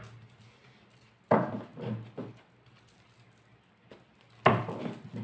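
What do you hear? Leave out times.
Hands handling a deck of tarot or oracle cards on a table: a few separate knocks and slaps as cards are shuffled and set down.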